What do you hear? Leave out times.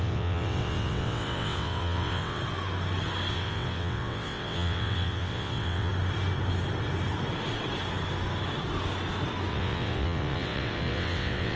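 Boeing F/A-18 Hornet jet engines running with a steady loud noise and a high whine that slowly rises.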